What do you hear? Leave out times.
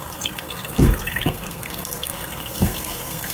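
Kitchen faucet running a thin stream into a plastic bowl in a stainless steel sink, with irregular pops and knocks, while air is bled out of the water line after the system was drained and repressurised.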